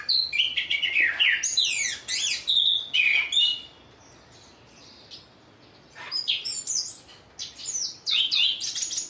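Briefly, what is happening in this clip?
Chestnut-capped thrush (punglor kembang) singing in its cage.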